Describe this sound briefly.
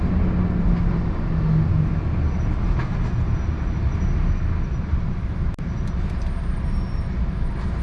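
Semi-truck driving: engine and road noise run steadily.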